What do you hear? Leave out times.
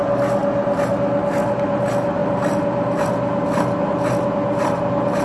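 Milling machine cutting a spline groove in a motorbike shaft with a disc cutter at 95 RPM under power feed.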